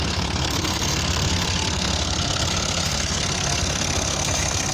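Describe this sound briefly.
Fiat 480 tractor's three-cylinder diesel engine idling steadily.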